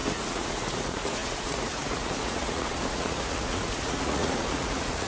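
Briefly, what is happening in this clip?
Heavy rain falling steadily on pavement and roofs.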